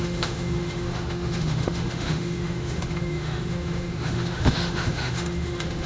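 Dry washcloth rubbing over a bare scalp: faint rubbing and handling noises over a steady low hum, with one soft knock about four and a half seconds in.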